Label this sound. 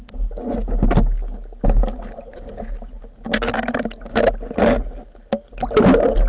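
underwater water noise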